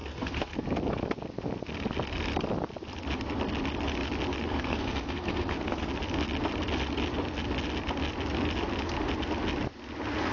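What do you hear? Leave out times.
Wind rumbling on the microphone of a moving bicycle.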